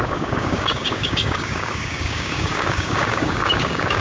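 Motorcycle riding along a city street: its engine running with road and wind noise over the microphone. A few short clicks about a second in and a brief high tone near the end.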